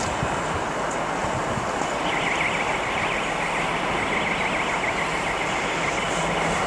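Class 66 diesel locomotive approaching slowly with its engine running, a low steady rumble under track noise. About one and a half seconds in, a high-pitched fluttering squeal joins in and carries on.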